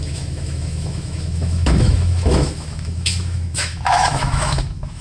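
A steady low hum, with two loud thumps about two seconds in, then a few lighter knocks and a brief rustle as the hum fades.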